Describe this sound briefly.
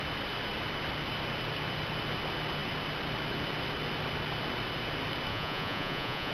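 Steady low hum under an even hiss aboard a fishing boat on the lake, with a few small groups of short chirps and a couple of faint clicks.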